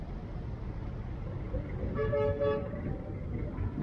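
A vehicle horn sounds two short honks in quick succession about two seconds in, over a steady low rumble of street traffic.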